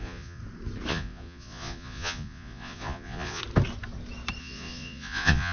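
Handling noises in a small room: scattered knocks and rustles, with two louder thumps near the end. A steady low hum runs underneath.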